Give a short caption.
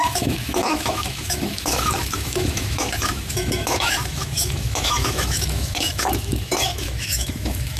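Fried potato chunks sizzling in hot mustard oil in a kadai while a metal spatula scrapes and clacks against the pan, lifting the potatoes out.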